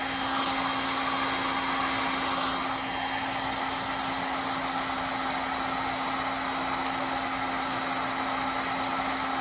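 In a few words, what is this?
heat gun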